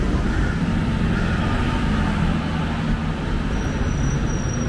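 Road traffic with a city bus driving past close by, its engine running steadily.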